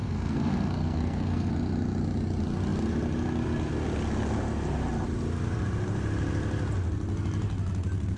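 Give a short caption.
ATV engines running: a steady idle close by.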